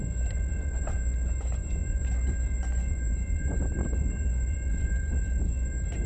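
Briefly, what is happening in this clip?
Railway level-crossing warning bell ringing steadily while the crossing signals are active.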